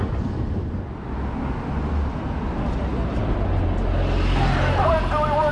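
Ambient noise of a London Underground station escalator ride: a steady rumble that grows deeper and louder about one and a half seconds in, with voices near the end.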